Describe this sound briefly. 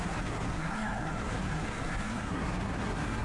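Steady engine and tyre noise of a car driving at highway speed, heard from inside the cabin.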